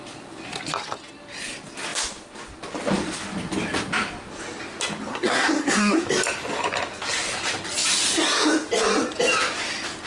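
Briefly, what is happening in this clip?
Kitchen handling sounds: scattered sharp clicks and knocks of a bowl and utensils.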